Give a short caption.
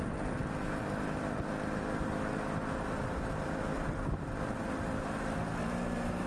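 Steady engine and road noise heard from inside a car following a small Pannonia motorcycle.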